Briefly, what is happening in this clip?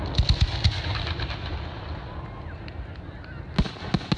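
Fireworks going off.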